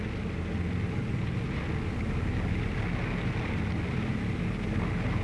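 Landing craft's engine running steadily under way, a low even drone with wind and water noise over it.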